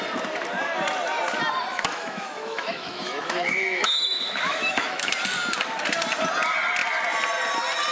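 Children's voices and shouts in a hall with a strong echo, mixed with sharp clicks of plastic hockey sticks and inline-skate wheels on the sports floor.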